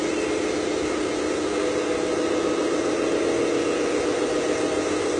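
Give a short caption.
1/14-scale RC 6x6 dump truck driving.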